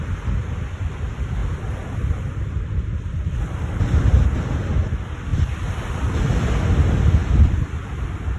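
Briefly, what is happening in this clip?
Lake Ontario waves crashing on the shore, with wind buffeting the microphone in a low rumble.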